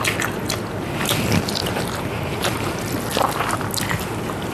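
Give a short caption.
A person eating close to the microphone: irregular crunching, chewing and mouth clicks while eating watery fermented rice (panta bhat) with fried potato, pointed gourd and fish.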